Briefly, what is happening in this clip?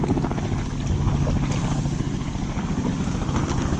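Packraft being paddled through a narrow reed-choked channel: reeds and grass rustling and scraping along the inflatable hull, paddle strokes in the water, and wind on the microphone, over a steady low hum.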